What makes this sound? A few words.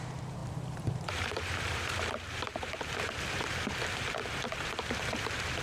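air rifle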